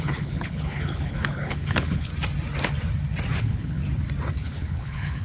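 Gloved hands backfilling a planting hole, scooping and pushing loose soil around a tree's root ball: irregular scrapes and crumbles of earth, over a steady low hum.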